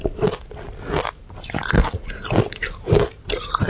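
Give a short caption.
Refrozen shaved ice being bitten and chewed: a steady run of sharp, crunchy bites and chews, one after another, with no pause.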